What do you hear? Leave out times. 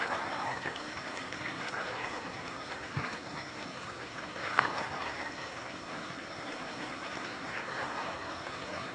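Pot of rice and chicken stock bubbling as the water cooks off, stirred now and then with a wooden spatula.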